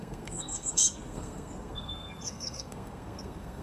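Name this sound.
songbird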